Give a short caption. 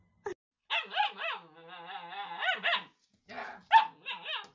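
Husky-type puppy vocalising in a run of high, wavering calls, some long and drawn out like howls, others short yips, broken by brief pauses.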